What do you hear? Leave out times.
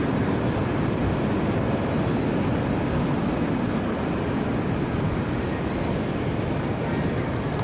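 Busy city street traffic: a steady, dense noise of passing cars.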